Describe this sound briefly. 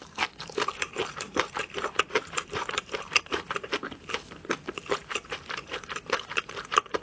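Close-miked eating of a whole pork belly gimbap roll.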